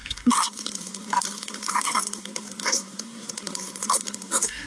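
Rubbery modeling gel mask being stirred with a plastic spatula in a plastic tray: many small wet clicks and squelches over a steady low hum, starting with a sharper click about half a second in.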